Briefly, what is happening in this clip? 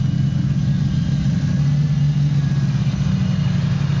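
Nissan Cefiro A31's swapped turbocharged RB25 straight-six idling steadily.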